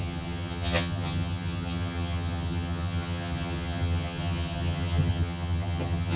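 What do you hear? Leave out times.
Stick welding machine running with a steady low hum.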